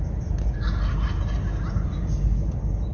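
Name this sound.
turkey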